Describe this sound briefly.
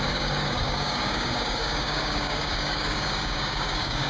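Freshly rebuilt 1950 Chris-Craft Riviera inboard engine, a six-cylinder flathead marine engine, running steadily at an even speed on its first test run.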